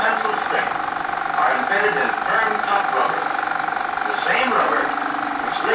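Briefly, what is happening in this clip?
Muffled, indistinct talking over a steady hum and constant hiss.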